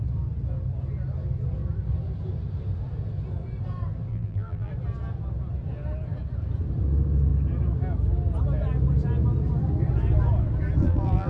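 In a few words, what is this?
motorcycle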